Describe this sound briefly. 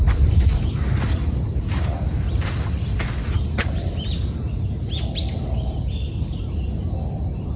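Insects trilling steadily and high-pitched.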